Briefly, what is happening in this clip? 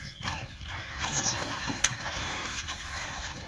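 Shallow, muddy pond water sloshing and splashing around a man's legs as he wades through it dragging a fishing net.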